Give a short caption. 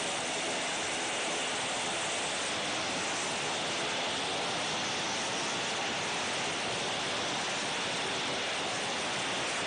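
Small motorcycle engine running hard at high revs as the bike circles the vertical wooden wall of a wall-of-death drum: a loud, steady engine drone.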